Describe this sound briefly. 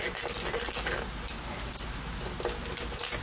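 Hand screwdriver turning small screws into a fuel-injection throttle body to mount a sensor: faint, irregular metallic clicks and ticks over a low steady hum.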